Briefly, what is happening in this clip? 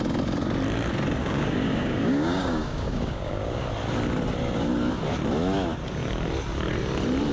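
Dirt bike engine under way, its pitch rising and dropping back again and again as the rider accelerates and eases off, over heavy wind rumble on the microphone.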